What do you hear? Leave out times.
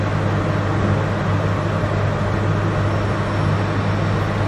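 AM class electric multiple unit's onboard equipment running, heard inside the passenger car as a steady low hum with an even whirring noise while the train powers up for service.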